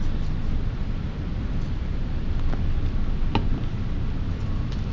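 A steady low rumble of background noise, with a few light clicks and rustles as pieces of paper are handled and pressed down, the clearest click about three seconds in.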